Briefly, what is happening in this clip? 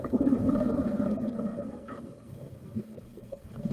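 Underwater scuba breathing.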